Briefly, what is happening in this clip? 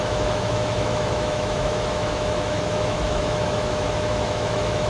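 Steady background hiss with a constant mid-pitched hum running under it; nothing else happens.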